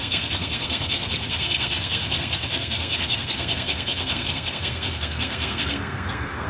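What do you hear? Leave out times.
Graphite pencil shading on toothy drawing paper: faint, steady strokes of the lead across the paper, broken by a few short pauses where the pencil lifts.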